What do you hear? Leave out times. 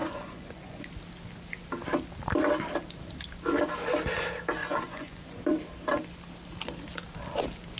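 Wooden spoon scraping and clicking against a plate as leftover tomato pasta sauce is gathered up, mixed with close-miked chewing and mouth smacks. It is a string of short, irregular clicks and smacks.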